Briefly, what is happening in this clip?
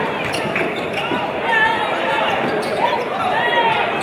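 A basketball being dribbled and bouncing on a hardwood gym floor during play, with spectators talking throughout, echoing in a large gymnasium.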